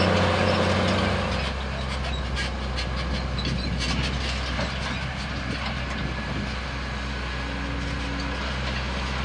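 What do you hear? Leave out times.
Case IH Steiger 500 tractor's diesel engine running steadily under load while pulling a Tiger-Mate cultivator through the soil.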